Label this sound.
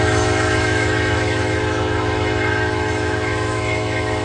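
train horn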